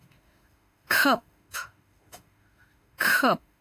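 A woman's voice saying one short word twice, about two seconds apart, each time with a falling pitch and a short puff of breath at the end: the word "cup", read slowly for a listener to pick out its middle vowel.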